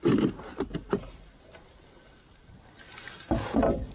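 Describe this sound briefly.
Handling noises on a wooden dock: a run of knocks, clicks and rattles as a fishing rod, tackle box and bait bucket are handled.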